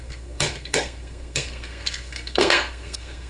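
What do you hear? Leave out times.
Hardwood offcuts and trigger clamps handled on a bench while pieces are glued up and clamped: a run of sharp clicks, knocks and clatter.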